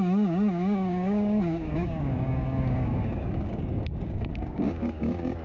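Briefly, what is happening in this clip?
2003 Yamaha YZ125's single-cylinder two-stroke engine under way.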